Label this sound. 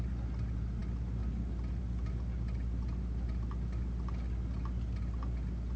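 thunderstorm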